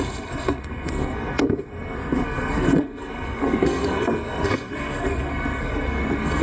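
Handling noise as sneakers in cardboard boxes are touched and the phone is moved: soft knocks and rustling, with a sharp click about a second in, a thump about two and a half seconds in, and another sharp click near the end.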